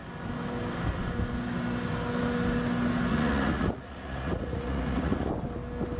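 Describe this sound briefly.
The Kubota V3307 3.3 L four-cylinder turbo diesel of a 2011 Bobcat T650 tracked skid steer is running, with a steady hum and whine.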